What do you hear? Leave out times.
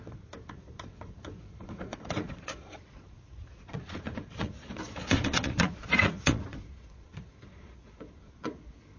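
Hand screwdriver clicking and ticking on the screws and sheet-metal housing of an RV furnace as fasteners are backed out, with scattered small knocks and rattles of metal parts.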